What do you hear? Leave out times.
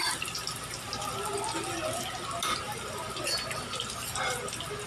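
A fork stirring melting butter in a nonstick frying pan: sharp clinks of the fork on the pan a few times early.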